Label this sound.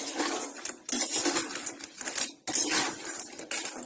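cooking pan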